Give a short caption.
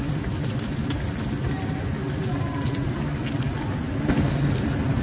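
Battered bread pakoras deep-frying in hot oil.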